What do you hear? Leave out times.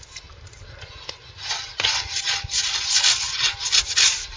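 A sharp click or knock.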